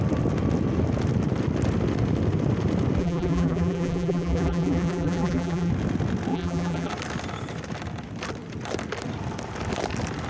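Wind buffeting the microphone on a moving motorbike, a heavy low rumble with the ride's engine and road noise beneath it. It eases somewhat about seven and a half seconds in.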